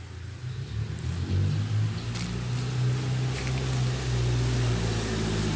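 A motor vehicle's engine running close by, swelling over the first second or two and then staying loud and steady.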